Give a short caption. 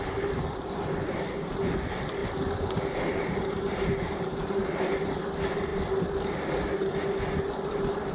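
Giant Fathom mountain bike ridden along a paved cycleway: steady tyre hum and rattle of the bike over the paving.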